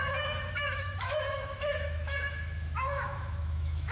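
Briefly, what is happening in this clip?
Several beagles baying on a rabbit's scent, their repeated calls overlapping at different pitches, some short and some drawn out.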